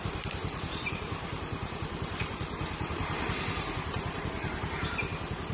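A vehicle engine idling steadily with a fast, even low throb. A single sharp click comes about half a second in.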